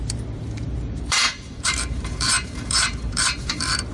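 Metal clicks and clinks of a wrench working a stud-driver socket as a new exhaust manifold stud is screwed into the cylinder head: one sharp clink a little past half a second in, then lighter clicks about two a second.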